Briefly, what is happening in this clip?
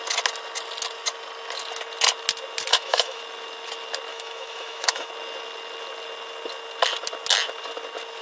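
Scattered light clicks and ticks from a bundle of thin insulated wires being gathered and sorted by hand.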